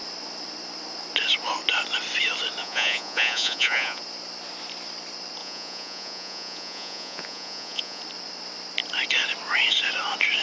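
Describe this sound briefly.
A steady, high-pitched chorus of night insects runs throughout. Over it, soft whispering comes in short runs several times.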